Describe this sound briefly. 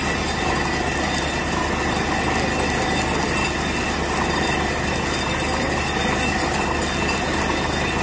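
Borewell drilling rig running steadily while drilling: a continuous, even mechanical din with a few constant tones, as water and air blow out of the borehole around the drill pipe.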